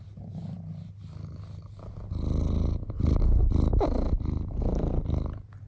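Domestic cat purring while being stroked. The purr grows loud from about two seconds in as its face comes right up to the microphone, with a short snuffle about three and a half seconds in.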